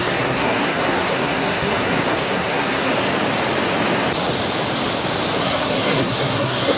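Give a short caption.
Floodwater rushing over a low concrete dam spillway.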